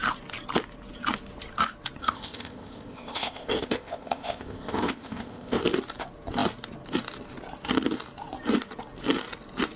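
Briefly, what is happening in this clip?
Teeth crunching and chewing frozen green-tea (matcha) ice pieces, bite after bite.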